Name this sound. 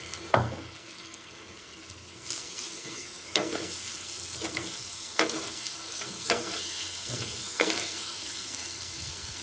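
frying pan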